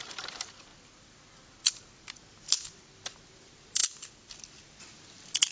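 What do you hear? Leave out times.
Thin dry twigs snapped by hand for kindling.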